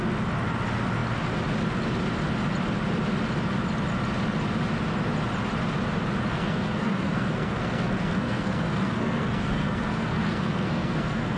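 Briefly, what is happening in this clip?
Loud, steady running of a Universal U650 tractor's diesel engine and the trailed Zmaj-Zemun 223 corn picker it drives, working through a row of dry corn.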